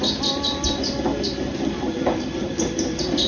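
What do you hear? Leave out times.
Birds chirping in two quick runs of short high notes over a steady low background.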